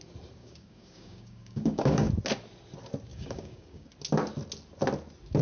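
Handling knocks and thumps of audio gear and cables being moved about. A loud cluster of knocks comes about two seconds in, and several shorter ones come near the end.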